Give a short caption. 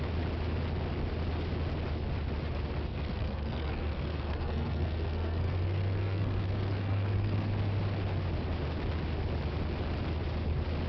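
Fuel-injected V8 of a street-legal sprint car running on the road at a steady cruise, its low engine note stepping up and down slightly a few times with the throttle. Heavy wind noise buffets the roll-cage-mounted camera.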